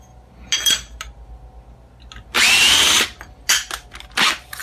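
Cordless drill spinning up with a rising whine and running for under a second to bore out a small hole in metal, with a shorter blip about a second in. A few sharp clicks and knocks follow near the end.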